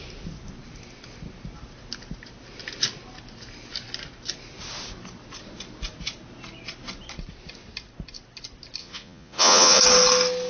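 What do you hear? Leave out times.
Small metallic clicks and ticks of a screwdriver and fingers working the clutch adjusting screw and retaining nut in the open derby-cover hole of a Harley-Davidson Sportster's primary.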